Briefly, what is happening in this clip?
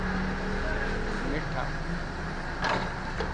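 Electric juice extractor running with a steady low hum as whole apple-mangoes are fed in and crushed.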